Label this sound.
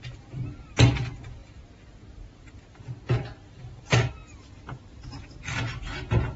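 tongs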